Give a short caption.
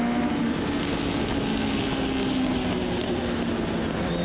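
Sport motorcycle engine accelerating hard through the gears.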